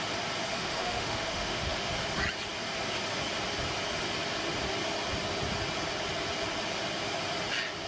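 Numatic Henry vacuum cleaner running steadily: a constant rush of air with a steady motor whine.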